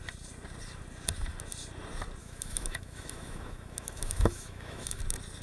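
Skis scraping and chattering over packed snow on a mogul run, heard through a helmet-mounted camera's microphone with a low rumble of wind. Scattered sharp clicks and knocks run throughout, with a heavier thump about four seconds in.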